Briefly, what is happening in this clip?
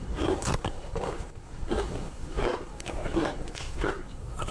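Close-miked crunching and chewing of crispy fried dough twists: a quick, uneven run of crunches throughout, with wet mouth sounds between bites.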